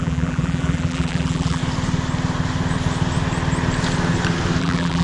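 A small van's engine running at a steady speed, heard as a fast low pulsing and hum from a camera mounted outside the van. Road and wind noise form an even hiss over it.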